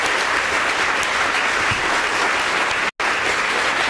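Audience applauding steadily at the close of a talk, with a momentary dropout in the sound about three seconds in.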